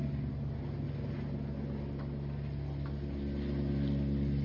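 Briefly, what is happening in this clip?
Helicopter hovering overhead and lifting a slung load.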